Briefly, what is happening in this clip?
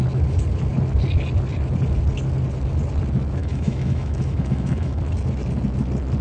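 Steady low rumble inside the cabin of an Airbus A320-family jet taxiing after landing.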